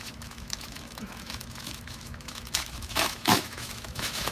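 A shipping bag crinkling and rustling as it is handled and opened, with a few louder crackles about three seconds in.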